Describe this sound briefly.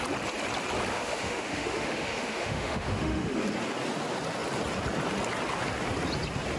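Steady rush of flowing river water, with wind buffeting the microphone in a low, gusty rumble.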